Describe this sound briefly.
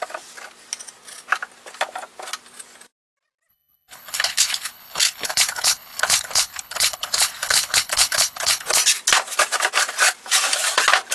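Pallet-wood slats knocking and clacking together as they are handled and fitted onto a wooden crate.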